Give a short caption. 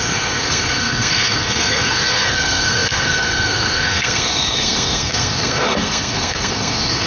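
Machete blade scraping and knocking on a thin bamboo strip being shaved into a skewer: scattered short scrapes and clicks.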